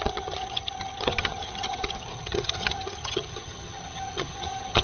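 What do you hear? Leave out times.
Twin-shaft shredder running with a steady hum while its cutters chew through a plush Minion toy and its plastic insides: repeated cracks and snaps of plastic.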